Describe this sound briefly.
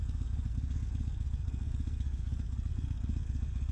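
Harley-Davidson Sportster Iron 883's air-cooled V-twin running steadily at idle.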